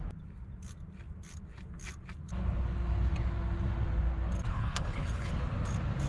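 Metal clicks and clinks of a hand wrench on the power steering pump's adjusting bolt of a Honda Accord's four-cylinder engine, loosened to free the belt tension: one sharp click, then a quick run of light clicks, then a few more later. A low rumble underneath gets louder about two seconds in.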